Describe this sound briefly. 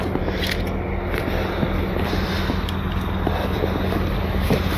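Footsteps crunching in snow, with scattered scrapes and clicks, over a steady low engine hum.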